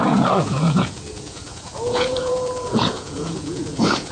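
Dogs growling and snarling in rough play, with a short held whining note about two seconds in.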